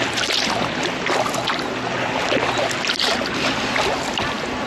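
Sea kayak paddling on calm water: irregular drips and small splashes from the paddle blades with each stroke.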